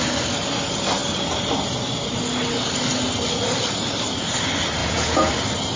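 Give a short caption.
Water spraying from a small hose nozzle onto a fish in a basin of water.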